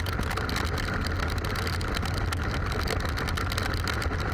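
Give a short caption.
Touring motorcycle cruising at steady highway speed in the rain: an even engine drone under wind rush and the hiss of tyres on a wet road, with no change in speed.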